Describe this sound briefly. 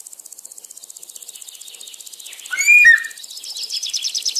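Small birds chirping.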